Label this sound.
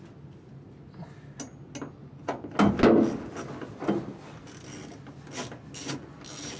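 ratchet wrench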